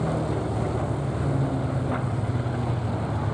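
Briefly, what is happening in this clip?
Rolls-Royce Merlin V12 engines of Hawker Hurricane fighters flying past overhead, a loud, steady low drone of several propeller aircraft.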